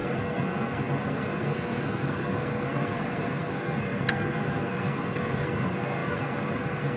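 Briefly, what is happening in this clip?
An electric blower on the repair bench running steadily: an even hiss of moving air with a constant hum.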